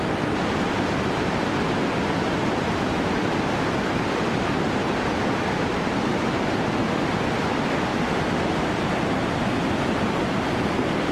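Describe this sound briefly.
Merced River rapids rushing at high spring snowmelt flow: a loud, steady rush of whitewater.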